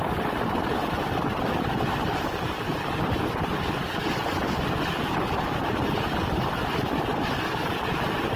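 Wind buffeting the microphone over the road noise of a moving vehicle: a steady, rough rushing with a low rumble.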